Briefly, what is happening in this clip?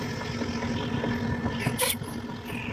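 Metal lathe running at a steady speed, spinning a dynamo armature while abrasive paper rubs against its copper commutator, a hissing scrape over the motor's hum. This is the commutator being cleaned of corrosion.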